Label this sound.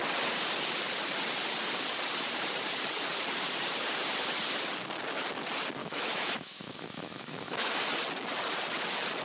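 marble cutter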